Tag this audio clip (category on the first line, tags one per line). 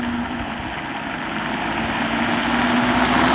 Sound effects > Vehicles
asphalt-road
car
moderate-speed
passing-by
studded-tires
wet-road